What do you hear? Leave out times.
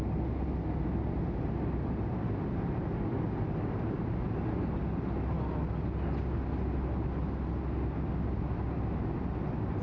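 Jet airliner cabin noise in cruise flight: the engines and rushing air as a steady, even low rumble.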